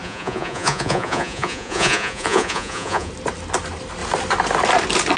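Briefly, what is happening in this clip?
Cardboard box being handled and rummaged, with rustling plastic wrap and irregular light clicks and rattles from loose pens and tweezers inside.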